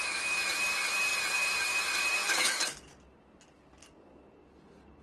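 A drill spins a three-arm stone cylinder hone inside a BMW M54 engine block's cylinder bore with a steady whine, then cuts off about two and a half seconds in, followed by a few faint clicks. This is a light hone to roughen the cylinder wall so the new piston rings seat and seal.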